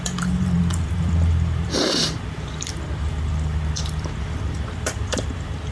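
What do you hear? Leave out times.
Close-miked eating of ramen noodles: soft chewing and slurping over a steady low hum.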